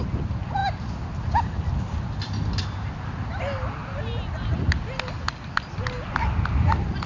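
Open-field ambience at an agility ring: steady wind rumble on the microphone under distant voices and short calls, with a scatter of sharp claps or clicks in the second half.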